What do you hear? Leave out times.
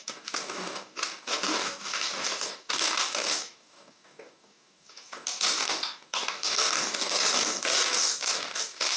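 Crinkling and crackling of a foil-lined plastic snack bag handled in gloved hands, in bursts with short pauses.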